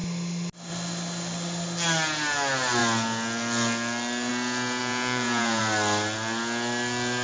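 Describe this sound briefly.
DeWalt benchtop thickness planer running with a high motor whine.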